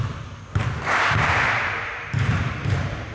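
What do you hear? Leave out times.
A basketball being bounced on a hardwood gym floor.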